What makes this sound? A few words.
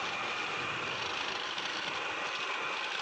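scroll saw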